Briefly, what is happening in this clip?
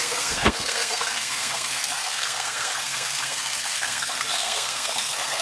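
Spring water gushing steadily from stone spouts and splashing into a stone tank, a continuous rushing hiss.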